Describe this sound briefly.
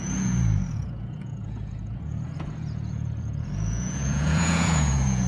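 Dodge Nitro SUV's engine pulling through soft sand, revving up and down in several surges.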